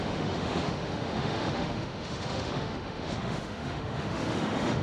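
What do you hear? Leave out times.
Skywalker FPV plane's electric motor heard through the onboard camera.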